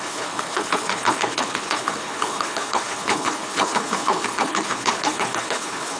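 Thin plastic stick tapping and scraping against a clear plastic dish as pressed powder blush is crushed: soft, irregular clicks, starting about a second in at roughly four a second.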